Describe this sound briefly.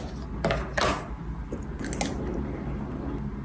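Plastic food container with a snap-lock lid being handled on a countertop: a series of sharp clicks and knocks as the lid clips are worked and the container is set down.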